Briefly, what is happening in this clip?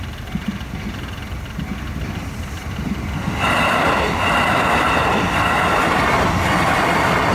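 JR Jōban Line E531-series electric train passing over a level crossing.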